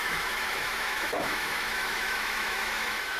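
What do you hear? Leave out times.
Handheld hair dryer switched on and blowing steadily with a high whine, drying wet acrylic paint on a canvas.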